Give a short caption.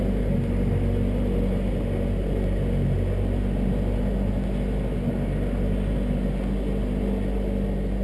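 A few light knocks and clicks.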